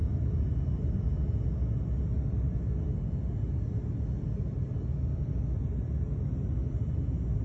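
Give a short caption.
Cabin noise inside an Embraer E175 during its takeoff roll and climb-out: the twin GE CF34 turbofans run at takeoff thrust over a deep runway rumble.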